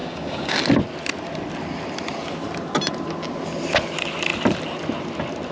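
A few short, sharp knocks and clicks of gear being handled against a plastic fishing kayak's hull, the loudest a little past the middle, over a low steady hiss.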